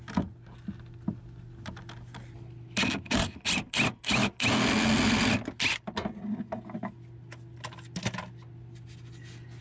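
Hand ratchet with a socket on an extension working a bolt loose, clicking in short spurts, with one quick unbroken run of ratcheting about four and a half seconds in. A steady low hum sits underneath.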